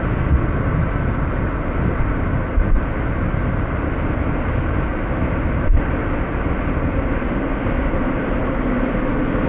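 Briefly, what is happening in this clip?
Car driving on a road: steady road and engine noise.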